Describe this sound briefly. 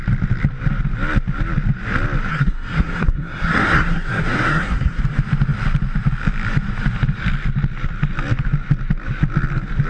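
Motocross bike engine revving hard, its pitch climbing and dropping again and again as the rider races and shifts through gears, heard from the rider's helmet with wind buffeting the microphone.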